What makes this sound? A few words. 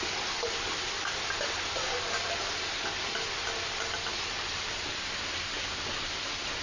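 deep frying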